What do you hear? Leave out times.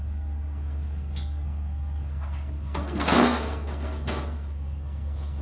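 Aluminum trim coil being handled and bent on a portable sheet-metal brake: scattered clanks and rattles of the sheet and the brake's clamp.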